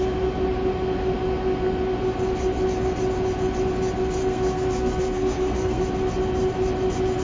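Mora knife blade lapped back and forth on an oak board charged with abrasive compound and oil, a quick, even run of gritty rubbing strokes starting about one and a half seconds in, over a steady low hum.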